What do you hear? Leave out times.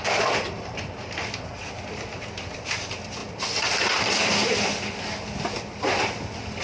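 Garbage bags being handled on a ship's deck: a few short knocks and rustles.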